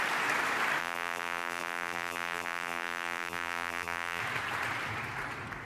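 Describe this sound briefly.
Concert audience applauding.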